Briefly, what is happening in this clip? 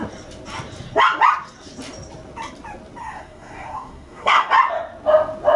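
Toy poodle puppy giving short, high-pitched yips and barks in play.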